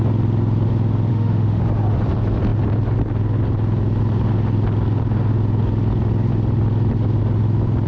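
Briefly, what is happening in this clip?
2003 Suzuki Intruder 1400's V-twin running steadily through a Vance & Hines Classic exhaust while cruising at an even speed.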